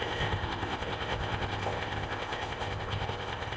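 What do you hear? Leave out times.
Metal lathe running steadily with a motor and gear whine.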